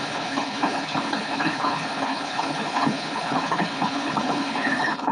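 Kitchen tap running water into a measuring cup, a steady splashing hiss that cuts off about four and a half seconds in as the tap is turned off.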